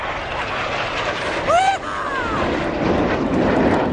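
Jet noise from Red Arrows BAE Hawk T1 display jets flying past, a steady roar that grows louder about two and a half seconds in. A brief rising-and-falling vocal call sounds about one and a half seconds in.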